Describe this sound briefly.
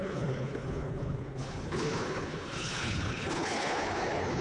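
Squash rally: the ball is struck by rackets and thuds off the court walls several times, each hit echoing in the enclosed court.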